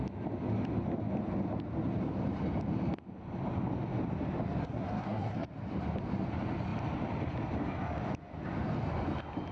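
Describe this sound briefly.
CSX coal train, mostly empty coal cars, rolling past close by: a steady rumble of steel wheels on the rails.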